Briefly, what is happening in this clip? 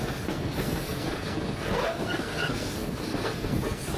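Passenger coach's steel wheels rumbling and clacking loudly over the rails, heard from an open vestibule between cars.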